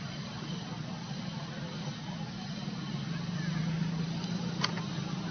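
A motor running steadily with a low hum that grows a little louder in the second half, over outdoor background hiss. One sharp click comes about four and a half seconds in.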